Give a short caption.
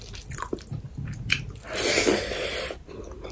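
Close-miked chewing and lip-smacking of someone eating rice and dal by hand, with many short wet clicks and fingers gathering rice on a plate.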